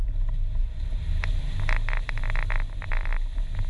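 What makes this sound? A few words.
4WD engine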